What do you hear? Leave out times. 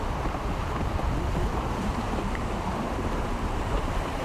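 Strong wind and choppy sea: a steady rushing noise of wind buffeting the microphone over small waves.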